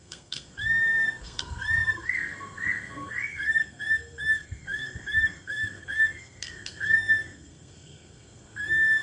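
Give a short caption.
Bornean white-rumped shama (murai batu Borneo) singing in its cage: a run of short, quick whistled phrases repeated over and over.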